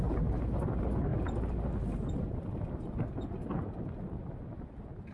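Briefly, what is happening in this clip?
Military-style jeep driving along a dirt track.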